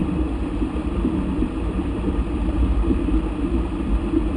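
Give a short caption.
Steady, muffled rushing of river water.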